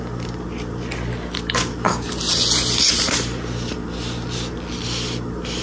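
Sticker sheets and their packaging being handled: a few soft crinkles and taps, mostly about one and a half and two and a half seconds in, over a steady low hum.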